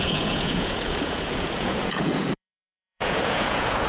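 Sea surf washing against a rocky ledge, a steady rushing noise mixed with wind on the microphone, with a sharp click about two seconds in. The sound drops out completely for about half a second at an edit, then the surf wash carries on.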